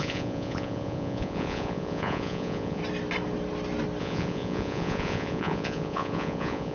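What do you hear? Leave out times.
Kitchen handling sounds over a steady low hum.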